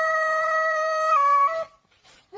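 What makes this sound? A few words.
cat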